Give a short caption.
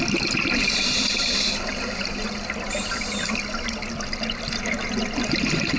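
Scuba diver breathing through a regulator, heard underwater.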